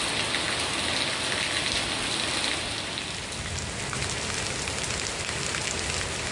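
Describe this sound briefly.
Rain falling steadily on surfaces, with many separate drops ticking.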